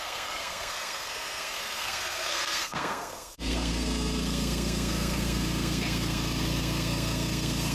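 Air compressor running steadily, pumping air into new copper water lines for a pressure test; it cuts in suddenly about three seconds in. Before it, a quieter steady hiss ends with a sharp click.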